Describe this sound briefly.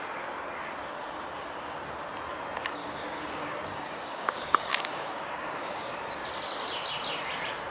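Outdoor ambience: a steady background hush with small birds chirping in quick series of short, high notes, and a few sharp clicks.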